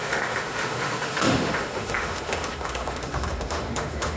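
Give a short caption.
Scattered hand claps from the guests dying away.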